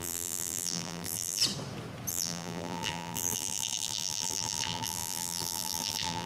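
Baby macaque screaming in distress: a series of high-pitched cries, a few short ones, then from about three seconds in a longer run of rapid shrieks.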